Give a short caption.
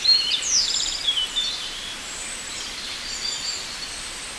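Small birds chirping and twittering: many short calls, quick trills and rising and falling whistles, overlapping throughout, over a faint steady hiss.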